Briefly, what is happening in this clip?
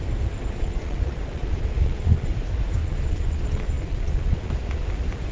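Night insects keeping up a steady high-pitched drone over a continuous low rumble.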